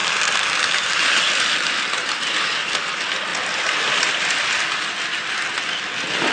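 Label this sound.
model train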